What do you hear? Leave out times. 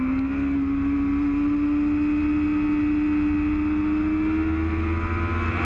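Sport motorcycle engine running hard at high revs, heard from an onboard camera with wind buffeting the microphone. The engine note sags and climbs through the corners.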